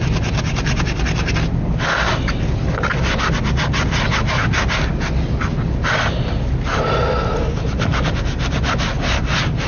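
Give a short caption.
Scotch-Brite pad scrubbing carbon buildup off a gasoline-soaked GY6 scooter cylinder head: faint, uneven rubbing and scratching, with a few louder scrapes.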